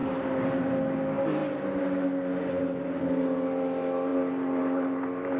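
A Porsche 911 racing car's flat-six engine running hard as the car pulls away up the track. The engine note holds a steady pitch and steps up slightly a little under one and a half seconds in.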